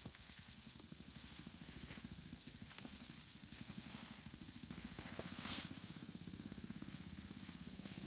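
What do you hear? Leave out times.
A steady, high-pitched chorus of insects.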